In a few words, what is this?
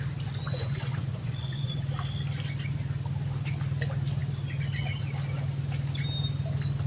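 bird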